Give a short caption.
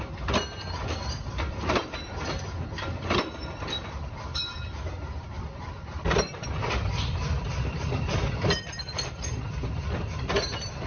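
Flywheel-driven mechanical power press running with a steady motor hum.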